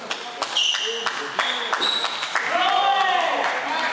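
Voices of people talking in a sports hall, with several sharp clicks of a table tennis ball scattered through.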